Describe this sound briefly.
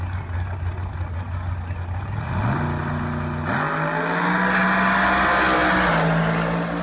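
Nitrous-injected big-block Chevy Nova drag car idling low at the starting line.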